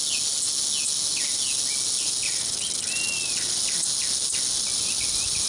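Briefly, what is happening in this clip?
Western diamondback rattlesnake rattling its tail, a steady high buzz: the snake's warning rattle.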